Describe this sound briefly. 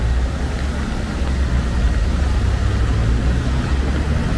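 Street traffic on a rainy day: vehicles driving past on a wet road over a steady low rumble.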